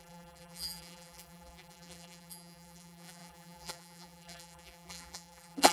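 Metal fittings of a horse's harness and bridle jingling and clinking as they are handled, with a few sharp knocks and a louder clatter near the end.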